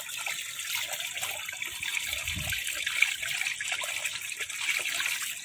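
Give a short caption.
Shallow water trickling and splashing steadily over mud.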